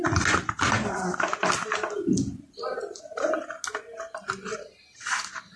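A series of light clicks and knocks as a battery charger's circuit board is handled and set down into its plastic case.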